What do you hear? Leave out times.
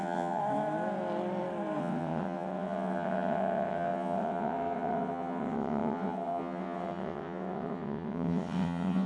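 Several small-displacement autocross cars (1600 cc class) racing on dirt. Their engines rev hard and change up and down through the gears, overlapping, with the pitch rising and falling.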